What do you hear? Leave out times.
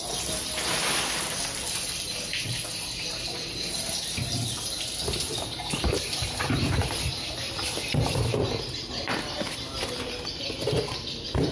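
Knocks and clatter of plastic water-purifier parts being handled.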